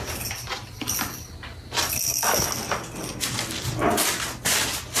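A puppy moving about, with scattered faint clicks and light clinks and a brief burst of sound about one and a half seconds in.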